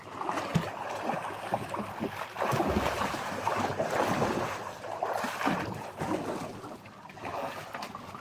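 Water splashing and sloshing as children swim in a small above-ground pool, loudest in the middle.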